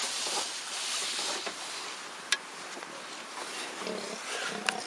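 South American sea lion lying on pavement, giving low rough grunts from about four seconds in, over a steady hiss.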